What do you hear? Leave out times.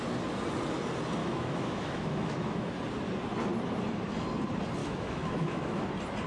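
A diesel works shunting locomotive passes hauling an empty train of double-deck car-transporter wagons, with steady rumbling and rolling wheel noise from the wagons.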